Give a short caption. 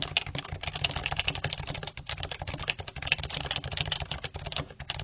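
Fast touch typing on a Happy Hacking Keyboard Professional 2 with Topre 45 g rubber-dome switches in its stock case and keycaps, set on a towel that isolates it from the desk.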